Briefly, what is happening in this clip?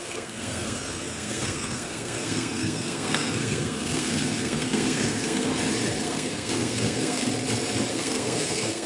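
Hand-cranked apple peeler-corer-slicer in use: the crank turns the threaded shaft while the blades peel and spiral-slice the apple, a continuous grinding, cutting sound.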